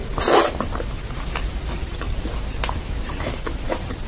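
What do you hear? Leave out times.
A person eating egusi soup with fufu by hand: soft chewing and small mouth clicks.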